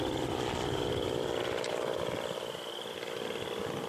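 The 85cc gas engine of a large RC aerobatic plane, a Hangar 9 Sukhoi, running steadily in flight overhead, a little quieter about two-thirds of the way through.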